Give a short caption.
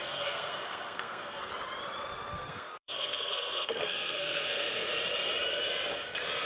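Playmobil RC freight train locomotive's small electric motor and gearing whining as it runs on plastic track, its pitch rising and falling with speed.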